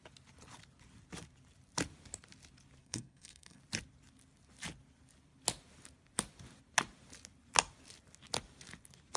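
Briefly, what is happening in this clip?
Fingers squishing and poking a bubbly slime in a plastic tub.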